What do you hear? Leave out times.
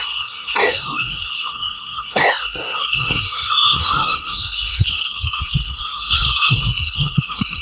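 Bells on a yoked pair of ploughing bullocks jingling steadily as they walk.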